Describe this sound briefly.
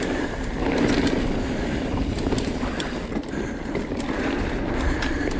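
Mountain bike riding a dirt forest trail: knobby tyres rolling over the dirt with a steady rumble, and the bike's chain and frame rattling and clicking over bumps and roots.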